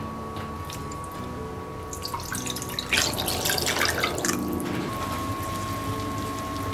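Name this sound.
pot of water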